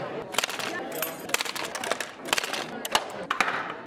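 Rapid, irregular wooden clacks and knocks from small wooden trebuchets being loaded and fired in quick succession, over crowd chatter.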